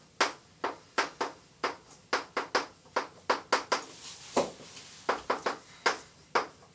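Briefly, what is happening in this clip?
Chalk tapping and scratching on a blackboard as a sentence is written out.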